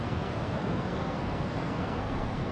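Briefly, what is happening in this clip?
Steady rush of heavy ocean surf breaking, with some wind noise on the microphone.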